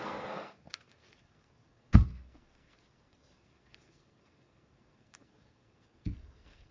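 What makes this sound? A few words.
thunk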